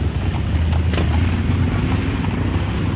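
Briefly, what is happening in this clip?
Hooves of Camargue horses and black bulls clip-clopping on a paved road, with scattered sharp hoof strikes over a steady low rumble.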